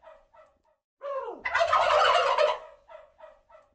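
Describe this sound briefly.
Turkey tom gobbling.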